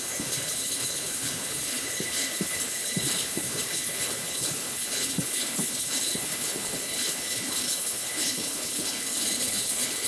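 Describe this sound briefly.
LNER A4 Pacific steam locomotive, a three-cylinder engine, standing with a steady hiss of steam and a thin high tone.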